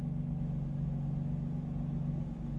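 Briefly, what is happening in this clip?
BMW M4's twin-turbo inline-six with M Performance exhaust idling steadily, heard from inside the cabin.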